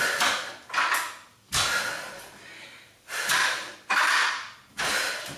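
A person breathing hard in short, forceful exhales while doing dumbbell manmakers, with a few thuds from the dumbbells being set down and feet landing on a rubber floor mat. One sharp knock comes about one and a half seconds in.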